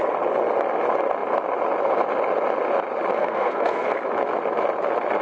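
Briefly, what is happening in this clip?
Skateboard wheels rolling over asphalt: a steady, loud rolling rumble with a few faint clicks from small bumps in the surface.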